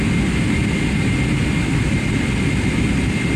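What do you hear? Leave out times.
Boeing 777-300ER's GE90 jet engine running on the runway, a steady rumble with a thin high whine, heard from inside the cabin.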